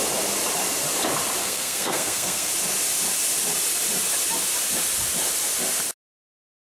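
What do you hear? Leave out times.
Steam-hauled heritage train running along the track, heard from an open carriage window: a steady rumble with wind noise and a few sharp clicks from the wheels.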